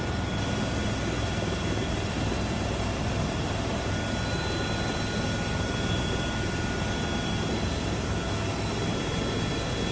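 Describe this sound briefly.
Helicopter engine and rotor noise heard from inside the cabin.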